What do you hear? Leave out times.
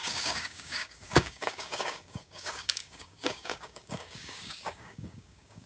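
Close handling noises.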